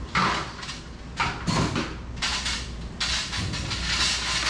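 Knocks and scrapes from goods being moved about on the flatbed of a light truck: a few sharp knocks in the first two seconds, then two longer scraping stretches. A steady low hum runs underneath.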